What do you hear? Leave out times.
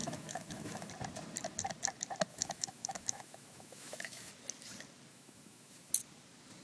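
Pit bull nibbling at his own toenails: faint, irregular clicks of teeth on the nails.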